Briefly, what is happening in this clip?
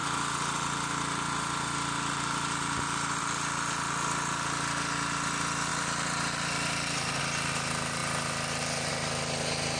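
Electric welding arc crackling and sputtering steadily as a joint on a round steel pipe fence is welded, over the steady drone of an engine-driven welder.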